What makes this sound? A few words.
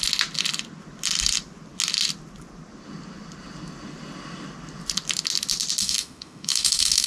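differential parts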